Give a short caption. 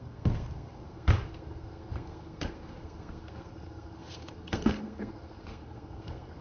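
Work noise from an RV roof being rebuilt: scattered sharp knocks and bumps on the plywood deck over a steady machine hum.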